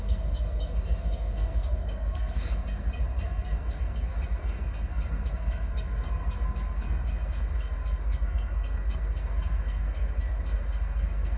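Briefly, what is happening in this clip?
Diesel locomotives of a Union Pacific freight train passing at slow speed, engines running with a deep, steady low sound.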